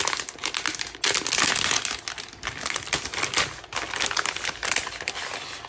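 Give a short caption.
Holographic plastic mailer pouch being torn open at its notch and pulled apart by hand.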